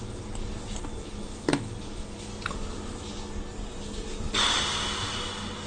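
Steady electrical hum of the recording's background noise, with one sharp click about one and a half seconds in and a second-long breathy hiss of the narrator's breath close to the microphone a little before the end.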